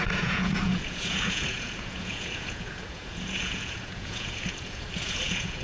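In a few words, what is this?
motorboat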